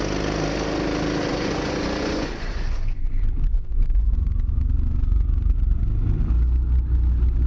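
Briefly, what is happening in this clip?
Go-kart engine revving up and down as it is driven through the corners of the track.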